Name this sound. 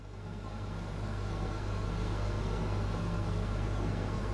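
hum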